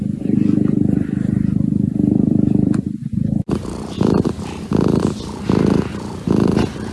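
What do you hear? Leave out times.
Kittens purring while being stroked.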